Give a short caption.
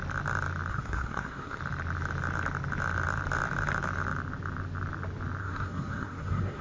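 A steady trilling chorus of night insects.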